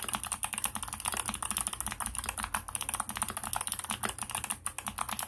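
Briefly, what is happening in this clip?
Typing on a COX Galleon aluminium mechanical keyboard fitted with NovelKeys x Kailh Box Jade thick clicky switches: a fast, dense stream of sharp clicks.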